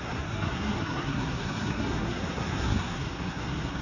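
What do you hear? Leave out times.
Motorcycle on the move at road speed, heard from a helmet-mounted camera: steady wind and road rush with the engine running underneath.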